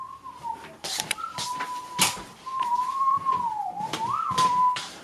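A person whistling one wavering note for about five seconds, dipping and then rising briefly near the end before stopping, with a few sharp knocks and clicks from things being handled.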